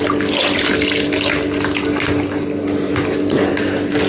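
Hands rubbing and squeezing a cloth dish towel in a plastic basin of soapy water: faint, irregular sloshing and wet squelching.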